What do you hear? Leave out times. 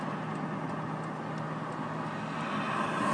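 Steady road and engine noise heard inside a moving car's cabin, with a low hum underneath.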